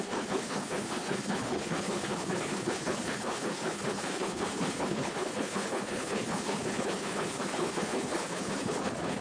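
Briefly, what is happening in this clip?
Steam train under way.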